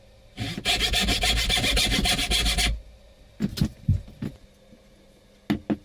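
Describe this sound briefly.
Backsaw cutting into a beech plane body in several runs of back-and-forth strokes, with short pauses between the runs.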